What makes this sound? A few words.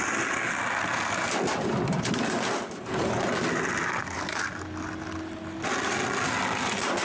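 skateboard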